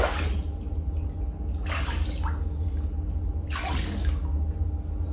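Water swishing and splashing in an inflatable paddling pool as a child moves in it, a short swish about every two seconds over a steady low rumble.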